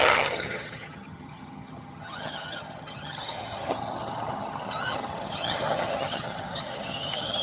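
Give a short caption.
Brushless electric motor of a small 1:18 scale RC truck whining, the high whine rising in pitch each time it accelerates, several runs in all.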